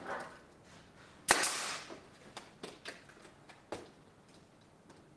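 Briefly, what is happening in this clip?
Staple gun firing sharp single shots into the bottom flange of an aluminium trailer siding panel, fastening it to the wall studs. Between shots, the thin aluminium siding clicks and rattles as it is pressed and shifted into place.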